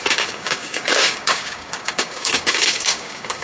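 Stand-up pouch of loose-leaf tea being handled and opened, crinkling and crackling in irregular sharp clicks, the sharpest about a second in.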